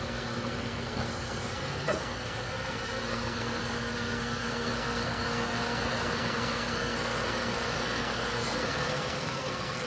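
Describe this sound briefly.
Scania R560's V8 diesel engine idling steadily.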